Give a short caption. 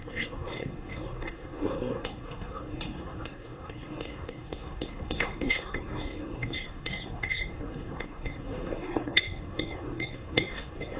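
Spoon scraping thick chocolate cake batter out of a mixing bowl into a glass baking dish.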